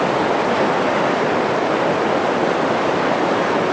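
Shallow creek running steadily over rocks and gravel, an even rushing of water.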